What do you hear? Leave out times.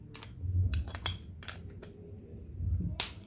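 Small hard plastic Playmobil toy parts clicking and snapping together by hand as a toy wheelbarrow is put together, with sharp clicks all through.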